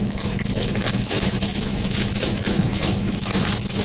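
Clear plastic cellophane wrapper crinkling in the hands as it is peeled and pulled off a perfume box: a rapid, irregular crackle.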